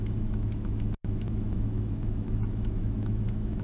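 Buttons of a TI-84 Plus Silver Edition graphing calculator clicking softly a few times a second as the arrow key is pressed again and again to trace along a graph, over a steady low hum. The sound cuts out completely for a moment just over a second in.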